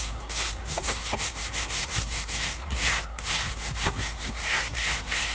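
Scrubbing strokes wiping dust and dirt off a dirt bike's swingarm: a quick, uneven run of rough rubbing, about two or three strokes a second.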